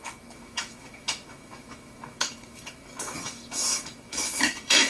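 Close eating sounds of Jjapaghetti black-bean instant noodles: a few soft mouth clicks, then a second or so of slurping as a mouthful of noodles is drawn in, more wet chewing, and one sharp click near the end, the loudest sound.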